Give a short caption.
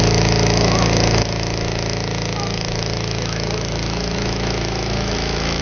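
Zeny mini portable washing machine's spin dryer started by its timer knob: a few clicks.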